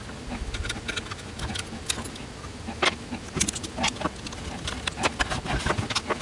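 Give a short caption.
Light clicks and small metallic taps from fingers handling the transport mechanism of an open AKAI GXC-709D cassette deck, with a few sharper clicks.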